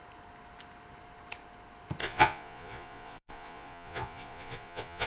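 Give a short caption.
Lego Technic plastic pieces clicking and tapping as they are handled, pushed together and set down on a wooden table: scattered sharp clicks.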